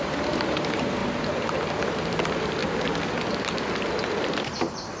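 Rain pattering on the river and the boat, with many scattered sharp drop clicks over a faint steady hum. The sound changes abruptly and drops in level near the end.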